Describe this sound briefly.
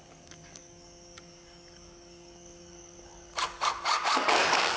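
Cordless drill-driver driving a screw through a steel fascia bracket into a timber frame.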